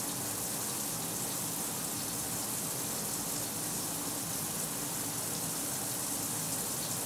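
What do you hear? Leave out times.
Kenmore 800 washing machine mid-cycle, with water rushing steadily in the tub.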